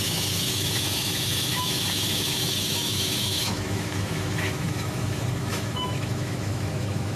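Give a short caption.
Costa Express self-serve coffee machine making a drink.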